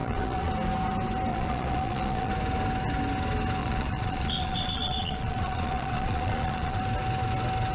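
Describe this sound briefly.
A railway level-crossing warning alarm holds one steady high tone over street and crowd noise.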